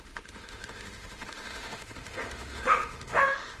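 Plastic bag of dry groundbait powder being handled with a faint rustle, followed by two short pitched calls about three seconds in.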